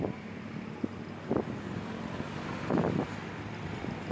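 Wind gusting on the microphone in irregular buffets, the largest about two and a half seconds in, over a low steady outdoor rumble.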